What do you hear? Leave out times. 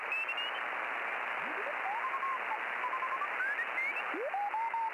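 Shortwave radio static through a narrow, telephone-like passband, with whistling heterodyne tones that glide upward several times, as when a receiver is tuned across the band.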